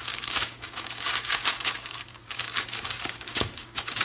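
Plastic flour bag crinkling irregularly as hands grip and shift it while a spoon is worked inside it.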